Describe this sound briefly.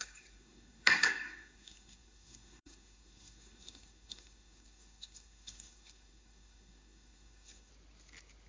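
Glossy blue slime being handled out of its plastic tub and squeezed by hand: a handful of sharp clicks and pops.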